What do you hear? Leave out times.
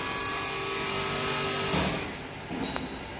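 Steady mechanical noise of a workshop machine running.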